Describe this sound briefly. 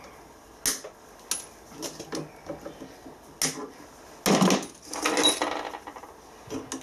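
Small metallic clicks and taps from pliers working a steel split pin through a castle nut and bending its legs over. A handful of sharp clicks come irregularly.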